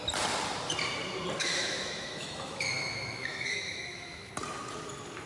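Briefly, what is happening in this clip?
Badminton rally.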